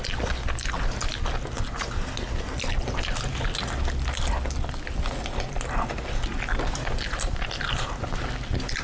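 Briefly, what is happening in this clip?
Close-miked eating sounds of several people chewing chicken and fried rice eaten by hand: frequent wet smacks and mouth clicks throughout, over a steady low hum.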